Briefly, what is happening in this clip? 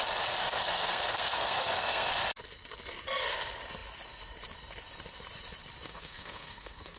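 Broccoli and red pepper frying in a small aluminium camping pot on a portable gas stove.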